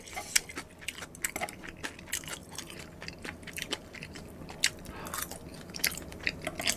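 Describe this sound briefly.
Close-miked chewing of a raw green chili pepper: irregular wet crunches and mouth clicks. Later comes a mouthful of spicy stir-fried noodles.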